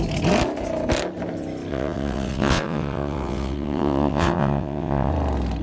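Dodge muscle car engine revved in repeated blips through its exhaust, the pitch rising and falling about four times, with a few sharp pops among the revs.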